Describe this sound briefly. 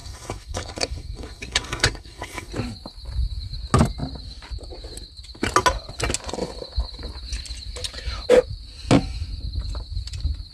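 Irregular knocks, clicks and clanks of a metal-framed folding table being unfolded, set up and having things set down on it, over a steady high insect trill.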